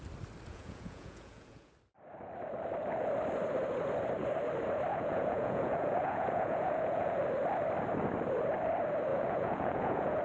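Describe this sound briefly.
Surf washing over and against sea rocks, with wind buffeting the microphone.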